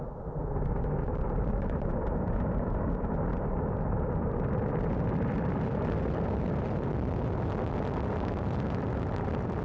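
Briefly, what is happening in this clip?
Lijian-1 solid-fuel rocket's motor at liftoff and climb-out.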